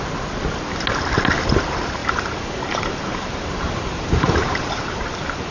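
Light splashing and sloshing of shallow river water, with a few sharp clicks and knocks; the loudest comes about half a second in, and another cluster comes a little past halfway.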